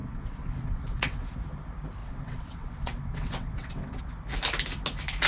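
A few light clicks as trading cards are handled, then, about two-thirds of the way in, a foil card-pack wrapper crackling and crinkling as it is picked up and handled.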